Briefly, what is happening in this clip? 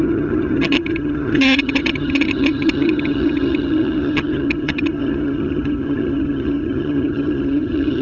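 Bike-mounted camera on a moving bicycle, picking up steady road and wind noise with frequent rattles and clicks as the mount jolts over the pavement.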